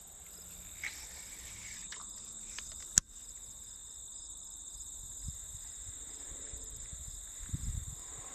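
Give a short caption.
Crickets and other insects trilling steadily in high, continuous and pulsing tones.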